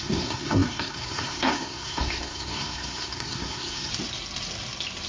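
Saltfish fritters frying in shallow oil over medium-high heat, with a steady sizzle and small crackles. One sharp clack about one and a half seconds in, as metal tongs are set down on the counter.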